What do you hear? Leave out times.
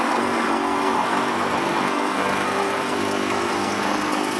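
Street traffic.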